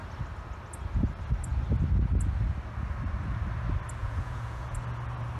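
Wind buffeting the microphone in low gusts, loudest about one to three seconds in, then settling into a low steady hum.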